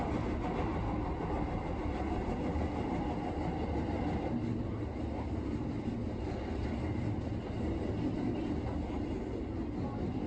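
A train running on the rails: a steady, loud rumble that holds throughout.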